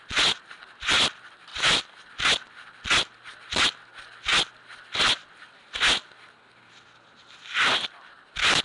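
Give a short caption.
Dog panting heavily right over the microphone of a camera strapped under its chest.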